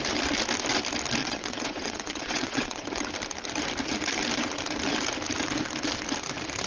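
Wheels rolling over a gravel road with a dense, continuous rattle and clatter and a steady hum underneath; the rolling stops suddenly near the end.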